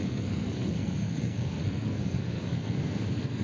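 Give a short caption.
Heavy freight train of open wagons rolling past, a steady low rumble of wheels on rails.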